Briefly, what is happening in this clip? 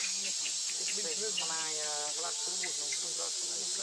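Steady, high-pitched chorus of insects droning in the forest canopy without a break.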